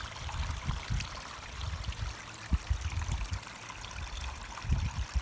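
Water running and trickling over the small ragstone falls of a garden pondless stream, a steady splashing with irregular low bumps on the microphone.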